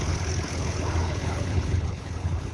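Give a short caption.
Diesel farm tractor engine idling steadily, a continuous low hum.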